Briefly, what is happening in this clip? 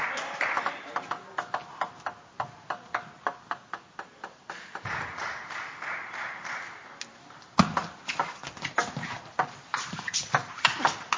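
Table tennis rallies.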